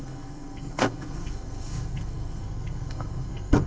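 Steady low hum inside a car's cabin while the car stands with its engine running. A sharp knock comes about a second in, and a louder, deeper thump comes near the end.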